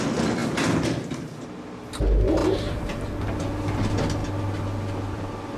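Elevator doors sliding shut and meeting with one heavy thud a little over one and a half seconds in, followed by a low steady hum from the elevator car.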